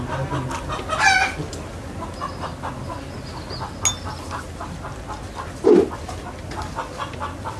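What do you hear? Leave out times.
Chickens clucking in a quick, repeated run.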